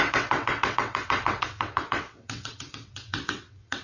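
Palette knife tapping and dabbing into a thick layer of wet gesso to raise texture: quick, even taps about six a second, which slow to a few scattered taps after about two seconds.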